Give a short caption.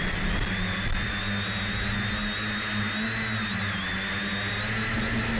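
Electric motors and propellers of a V-tail quadcopter, a steady loud whine with a slight waver in pitch, picked up very close by a camera mounted directly on the craft's battery.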